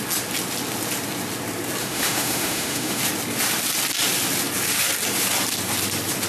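Plastic cling wrap crinkling and rustling as it is pressed around a ball of dough by hand, in faint, irregular crackles.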